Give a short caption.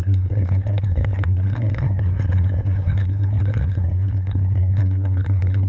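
Steady low rumble of wind buffeting and road vibration picked up through a seat-post-mounted GoPro camera on a moving bicycle, loud and unbroken.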